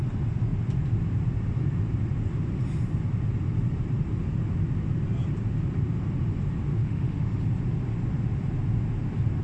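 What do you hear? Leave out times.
Steady in-flight cabin noise of a Boeing 777 airliner: an even low rumble of engines and airflow that does not change.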